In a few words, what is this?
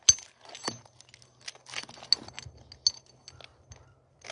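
metal clinking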